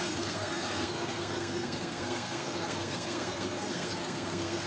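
Thick fish curry bubbling steadily in oil in a frying pan on a gas burner as it is stirred gently with a plastic spatula. The water has cooked off and the oil has separated, the frying-down stage of a bhuna.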